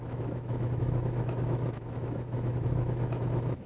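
Cabin noise inside a running police squad car: a steady low engine hum under an even wash of road noise, cutting off shortly before the end.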